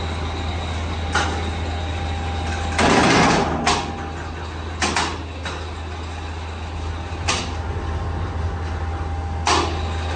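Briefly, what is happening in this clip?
Factory machinery running with a steady low hum.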